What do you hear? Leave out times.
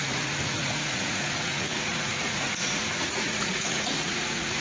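Automatic plastic clothespin assembling machine running, with its vibratory bowl feeders: a steady low hum under a dense, even mechanical noise.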